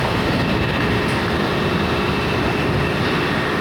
Bayonne, NJ
whining machines, wind